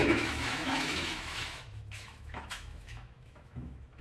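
Water splashing and sloshing in a plastic bucket for about two seconds, then a few knocks as the bucket is handled and set down.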